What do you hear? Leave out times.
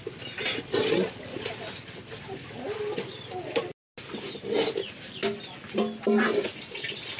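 Chickens clucking, with scattered short knocks and clicks.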